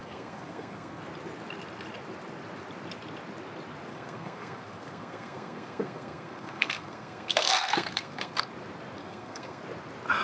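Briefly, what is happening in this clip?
Food sizzling steadily in a skillet on a camp burner.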